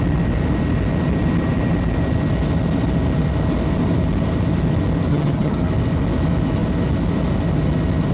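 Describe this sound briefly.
Helicopter in cruising flight, heard from inside the cabin: a loud, steady rotor and engine rumble with a faint steady whine over it.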